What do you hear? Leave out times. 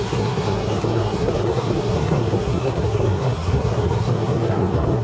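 River water rushing steadily over a rocky whitewater riffle, with wind buffeting the microphone.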